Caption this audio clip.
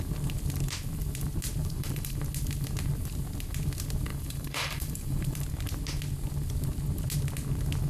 crackling-fireplace-nature-sounds-8012
Fire, crackle, burning, soun, crackling